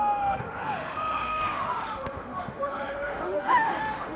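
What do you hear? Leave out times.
Several voices shouting and calling out over one another during a football match.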